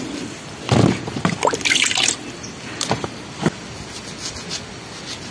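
Water splashing and dripping as oranges are washed and their peel scrubbed by hand, in a cluster of short splashes between about a half and two seconds in, then a few fainter ones.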